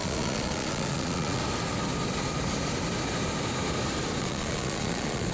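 Steady rush of a river waterfall pouring over rock ledges.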